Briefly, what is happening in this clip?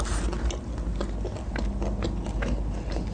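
A person biting into a burrito and chewing it with her mouth closed: many soft, wet mouth clicks.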